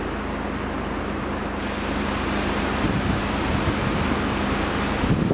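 A swollen river in flood rushing over rapids: a steady hiss of churning white water. Near the end, wind gusts buffet the microphone.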